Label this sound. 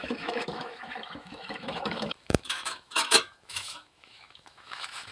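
pouring water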